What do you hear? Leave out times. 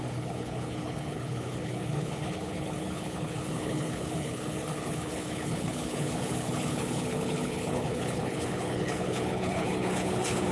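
New Holland tracked combine harvester running steadily as it cuts rice, a constant engine and machinery hum that grows louder as the machine comes closer.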